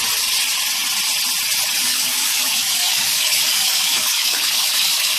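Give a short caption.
Machinery on a bottling line running steadily: a loud, even hiss over a low hum from the conveyor and the round-bottle labelling machine.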